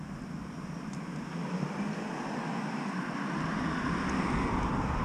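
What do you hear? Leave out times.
Road traffic passing alongside.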